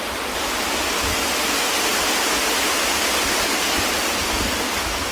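A steady, even rushing noise that swells slightly through the middle and eases off toward the end, with a few faint ticks near the end.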